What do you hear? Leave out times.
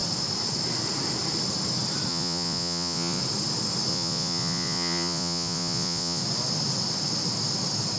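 Crickets trilling in a steady, high-pitched, unbroken chorus.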